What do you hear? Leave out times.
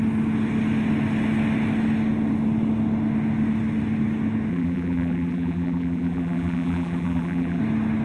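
Claas combine harvester at work cutting grain.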